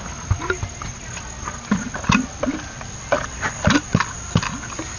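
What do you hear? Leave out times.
Scattered clicks and knocks of plastic and metal as a diesel fuel filter housing and its bowl are handled and set down.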